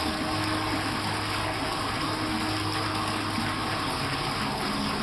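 Steady rushing of water running into a garden fish pond.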